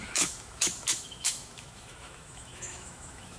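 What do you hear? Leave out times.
Sharp plastic clicks from a portable rechargeable fan being turned and tilted in its stand.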